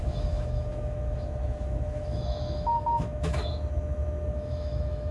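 Shunting locomotive running, heard inside its cab: a steady low rumble with a constant whine and hissy swells every couple of seconds. Some sharp clicks come a little past halfway, and a short beep sounds about three seconds in.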